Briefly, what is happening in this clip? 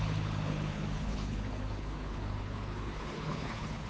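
City street traffic: several cars passing one after another.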